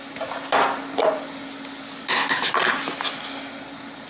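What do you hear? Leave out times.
A kitchen knife and cut orange pieces knocking and clicking on a wooden cutting board and against a plastic container, in scattered, uneven taps, over a faint steady hum.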